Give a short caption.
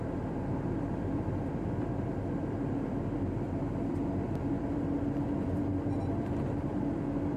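Steady road and engine noise of a moving vehicle heard from inside it, with a steady low drone running through.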